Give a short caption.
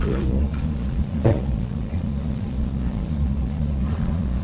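Ramen broth sipped and slurped from a soup spoon.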